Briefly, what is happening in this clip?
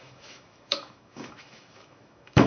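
Tripod legs knocking on a tabletop as they are handled and set down: a faint click.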